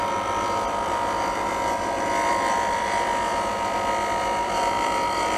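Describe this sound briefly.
Wood lathe running steadily with a motor hum while a freshly sharpened bowl gouge cuts the spinning pine blank, a scraping hiss over the hum.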